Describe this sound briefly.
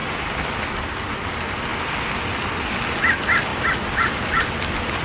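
Steady rain falling, an even soft hiss with a few faint drip ticks.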